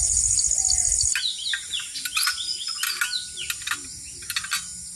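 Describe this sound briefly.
Forest ambience: insects trill steadily and high throughout.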